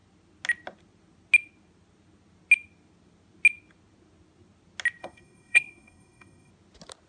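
Spektrum DX9 transmitter beeping as its scroll roller is turned and pressed: six short, high beeps about a second apart, each marking one step while the Gear channel's switch assignment is changed. Some handling rustle near the end.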